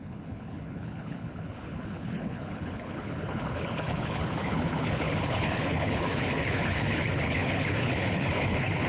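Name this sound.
train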